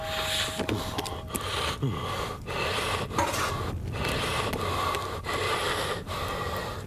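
A person breathing hard in and out through a snorkel tube, short raspy breaths following one another with brief gaps.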